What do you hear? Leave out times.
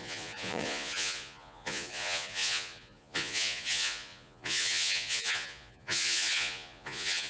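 Small plastic putty knife scraping wet pre-mixed joint compound across a taped drywall patch.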